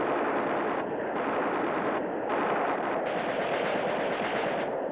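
Automatic weapons fire in long, rattling bursts broken by a few short pauses, thinning out near the end.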